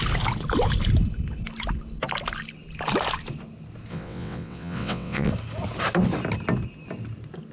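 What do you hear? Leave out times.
Scattered knocks and bumps in a small fishing boat, with a low rumble, while a fish is brought in and lifted aboard.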